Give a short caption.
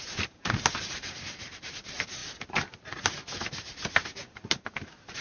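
A damp baby wipe rubbing and dabbing acrylic paint onto paper: a quiet, irregular scuffing and rustling of short strokes.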